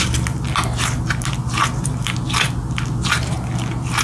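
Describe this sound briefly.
Purple slime being pressed, stretched and squeezed by hand: a dense, irregular run of small crackling pops and squelches as air pockets in the slime burst.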